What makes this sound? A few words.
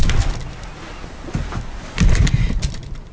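drawer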